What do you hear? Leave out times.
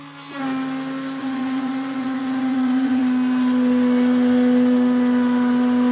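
Proxxon rotary drill in a drill stand running with a steady high whine while its bit bores into wood.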